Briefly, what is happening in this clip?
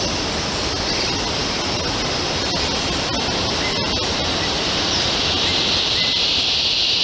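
Insect chorus.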